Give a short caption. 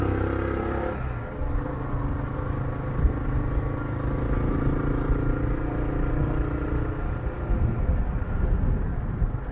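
Motorcycle engine under way, pulling up through the gears.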